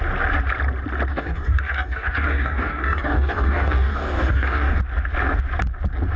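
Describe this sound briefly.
Seawater rushing and splashing against a surfboard as it is paddled and ridden through a wave, picked up by a camera on the board's nose right at the waterline, with a steady deep rumble under choppy splashes.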